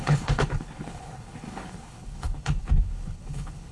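Irregular light knocks and taps as craft supplies are handled on a desk, a few in the first second and more about two and a half seconds in, the loudest near three seconds.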